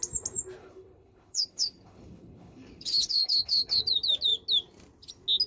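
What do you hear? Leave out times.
Caged great tit singing: phrase after phrase of short, high notes, each sliding down in pitch, given in quick runs of three to ten with brief pauses between runs.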